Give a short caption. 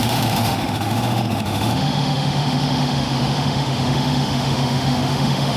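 Multi-engine, alcohol-burning super modified pulling tractor engines running low and steady.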